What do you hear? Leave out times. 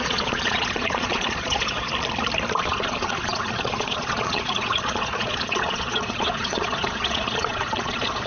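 Creek water trickling and splashing over rocks, with a small cascade pouring into a shallow pool. A steady rush made of many small splashes.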